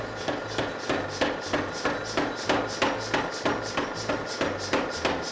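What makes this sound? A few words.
power hammer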